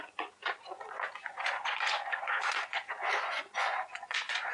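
Clear plastic blister tray crackling and clicking as small plastic toy accessories are pried out of it: an irregular run of short clicks and crinkles.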